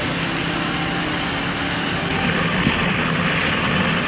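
Road and engine noise inside a moving vehicle: a steady rushing noise with a low engine drone, and a small knock about three seconds in.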